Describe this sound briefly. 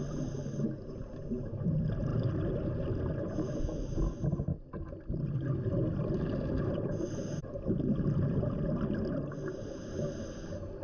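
Scuba diver breathing through a regulator underwater.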